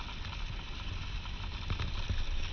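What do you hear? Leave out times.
Sitski running down groomed snow: the ski hissing and scraping over the snow, with wind rumbling on the microphone, growing steadily louder as speed builds.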